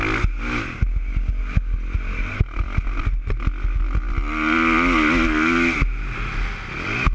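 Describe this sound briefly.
KTM 450 SX-F motocross bike's single-cylinder four-stroke engine, heard from on the bike, revving up and falling off again and again as it is ridden hard through the gears, with a steady low rumble and frequent short knocks underneath.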